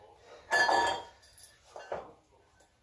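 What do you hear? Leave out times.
Metal chain of a weighted dip belt clinking as a 10 kg plate is loaded onto it and the belt is fastened round the waist.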